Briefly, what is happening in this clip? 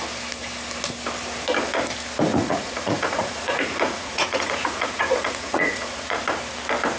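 Wooden spoon stirring vegetables frying in a skillet, scraping and knocking against the pan in irregular clicks and scrapes.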